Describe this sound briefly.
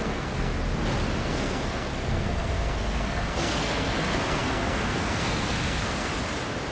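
Storm at sea: heavy breaking waves and wind over a deep, continuous rumble, swelling into louder crashes several times.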